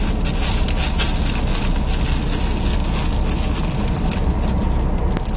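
Close rustling and crackling handling noise, irregular and scratchy, over the steady low hum of a car idling as it warms up.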